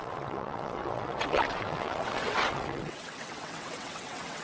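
Rushing river water, a steady wash with two louder swishes in the middle; the low rumble under it drops away about three seconds in.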